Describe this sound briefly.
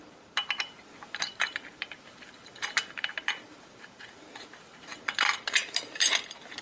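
Hand ratchet clicking in quick runs as a bolt is turned through a spacer into a steel differential mounting bracket, with light clinks of metal parts.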